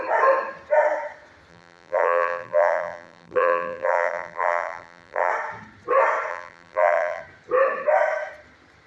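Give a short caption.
Dog barking over and over in quick runs of a few barks, with short pauses between runs, in a shelter kennel.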